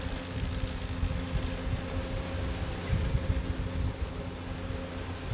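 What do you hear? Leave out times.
Diesel engines of hydraulic crawler excavators running steadily.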